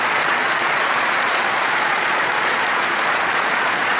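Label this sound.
applause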